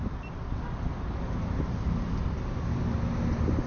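Road traffic at a town intersection: cars driving and turning through, heard as a steady low rumble, with wind rumbling on the microphone.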